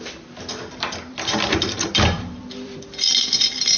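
Scattered clicks and knocks of handling, then a metal room key and its key tag jingling and clinking in the hand near the end.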